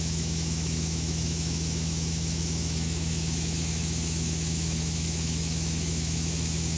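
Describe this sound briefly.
Case IH 1660 Axial-Flow combine running under load while harvesting corn: a steady diesel engine and machinery drone with a high hiss on top.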